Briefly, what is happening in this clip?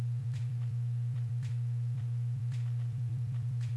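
A steady low-pitched hum that holds one constant pitch, with fainter higher overtones and faint evenly spaced ticks. No engine, crash or crowd sound stands out over it.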